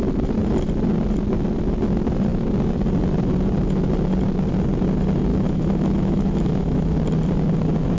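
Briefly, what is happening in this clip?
2010 Ford Focus RS's 2.5-litre turbocharged five-cylinder engine driving hard along a race-track straight, heard from inside the cabin as a loud, steady drone.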